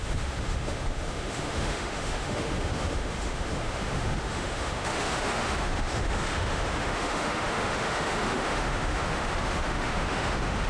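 Wind rumbling on the microphone over a steady rushing hiss of wind and lake waves. About four and a half seconds in, the hiss turns suddenly brighter and louder.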